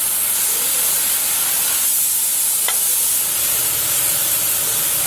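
Gravity-feed compressed-air paint spray gun hissing steadily as it sprays paint onto a sheet-metal fan blade.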